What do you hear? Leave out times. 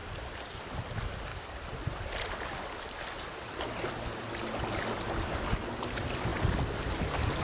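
Creek water rushing and splashing around a kayak's hull as it runs a choppy riffle, with a low rumble on the microphone.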